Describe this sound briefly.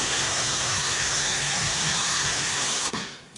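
DeWalt jigsaw cutting 1/8-inch aluminium sheet, running steadily with three short breaks.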